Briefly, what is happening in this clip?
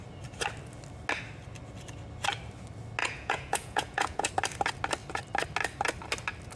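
A wooden baton striking the spine of a Silver Fox Bushcraft Knife, driving the blade into a wooden spoon blank.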